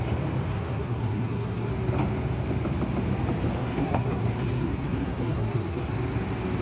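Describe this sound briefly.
Caterpillar 320D excavator's six-cylinder diesel engine running steadily while it digs and loads, with road traffic swelling past several times.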